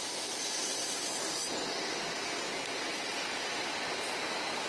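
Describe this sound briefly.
Low-floor streetcars passing close by on street track: their steel wheels run on the rails with a loud, high hiss and a scraping, squealing edge.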